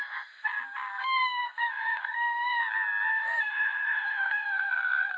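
A girl's long, high-pitched screech, rising at the start, then held steady for several seconds before it cuts off abruptly.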